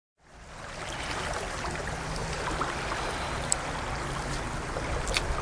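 Steady rush of flowing creek water with a low rumble, fading in from silence just under half a second in, with a couple of faint clicks.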